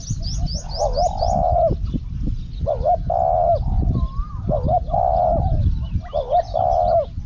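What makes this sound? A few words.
dove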